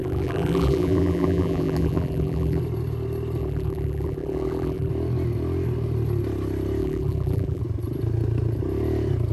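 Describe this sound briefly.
Kawasaki dirt bike engine running under way, its exhaust open with no baffle in the silencer.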